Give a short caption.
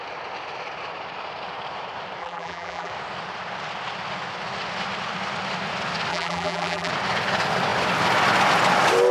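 R class Hudson steam train approaching and growing steadily louder.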